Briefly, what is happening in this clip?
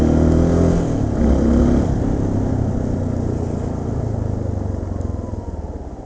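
Yamaha Lander 250's single-cylinder four-stroke engine heard from the rider's seat, pulling up through the gears and easing off again, its pitch climbing and dropping several times.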